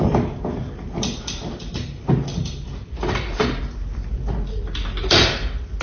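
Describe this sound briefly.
Screwdriver and plastic thermostat wall plate being worked by hand at the wall: scattered small clicks and rattles.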